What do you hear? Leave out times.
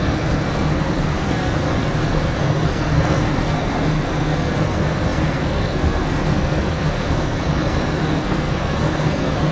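Electric passenger train running at speed on the track, heard from inside the front cab: a steady rumble and hiss with a low hum.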